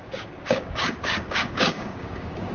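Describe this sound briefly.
Makita cordless impact driver driving screws into a pine box.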